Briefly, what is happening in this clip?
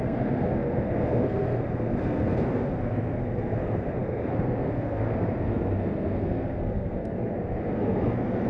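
Wind rushing over an action camera's microphone in paragliding flight: a loud, steady, low noise with no let-up.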